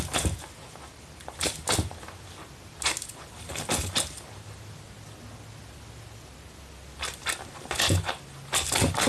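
A kitten wrestling with a plush shark toy on a vinyl floor mat: short bursts of rustling and scuffing as it grapples, bites and kicks the toy, in about six separate flurries, the loudest near the end.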